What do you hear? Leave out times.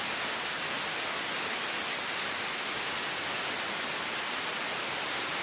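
Pressurized abrasive blaster firing baking-soda media through its nozzle onto a painted steel frame, stripping the paint.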